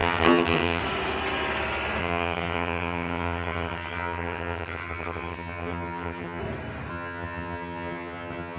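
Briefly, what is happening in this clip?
Diesel engine of heavy farm equipment running steadily.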